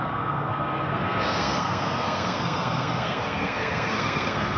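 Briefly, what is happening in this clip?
Steady roar of busy city road traffic, motorcycles, scooters, auto-rickshaws and cars passing close by.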